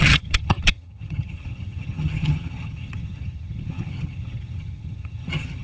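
Skis ploughing through deep powder snow, with a burst of sharp hits and rushes in the first second as snow sprays over the camera. After a sudden brief drop it settles into a steady low rush of skis and air, with a few short swishes near the end.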